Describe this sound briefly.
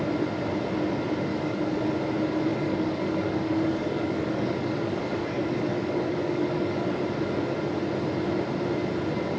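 Jet airliner cabin noise heard from a window seat on approach: the steady rush of engines and airflow.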